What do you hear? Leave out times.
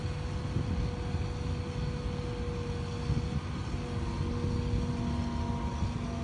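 Liebherr 944 crawler excavator's diesel engine running as the machine swings and digs, with a steady whine over a deep rumble.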